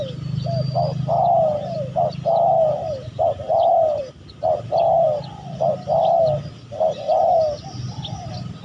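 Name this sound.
dove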